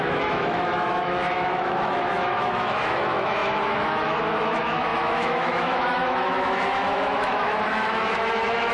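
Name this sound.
engine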